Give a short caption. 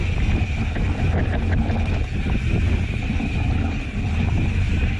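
Mountain bike riding fast down a dirt forest trail, heard from a camera mounted on the bike: wind buffeting the microphone over tyre rumble and rattling from rough ground. A steady high-pitched buzz runs through it and cuts out briefly a few times.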